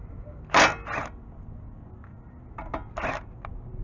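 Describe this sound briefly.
Hand tools working the 14 mm nut on a car's outer tie rod end: a few short clanks and scrapes at uneven intervals.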